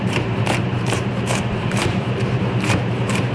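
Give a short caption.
Chef's knife chopping hot peppers on a plastic cutting board.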